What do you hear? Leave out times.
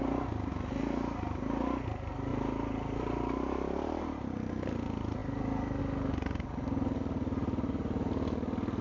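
Dirt bike engine under way on a rough trail, its revs rising and falling over and over with the throttle, heard from a helmet-mounted camera.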